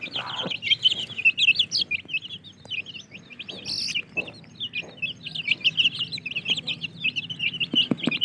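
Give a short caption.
Aseel chicks peeping rapidly and without let-up, high and shrill, with the mother hen clucking among them.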